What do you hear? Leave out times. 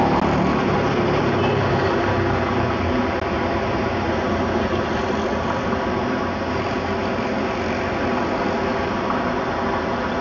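Tram running.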